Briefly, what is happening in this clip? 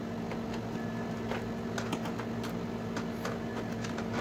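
A steady electrical hum in the room, with scattered light clicks and taps from a screwdriver and screws on a TV's plastic back cover as it is being unscrewed.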